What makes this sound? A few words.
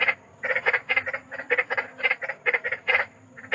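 frog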